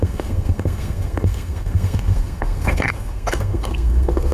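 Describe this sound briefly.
Metal spoon stirring cake batter into melted margarine in a small ceramic bowl, clicking and scraping against the bowl's sides.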